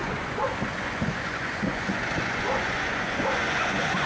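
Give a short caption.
Distant aerial fireworks shells bursting in a quick, irregular run of muffled booms, over a steady background noise.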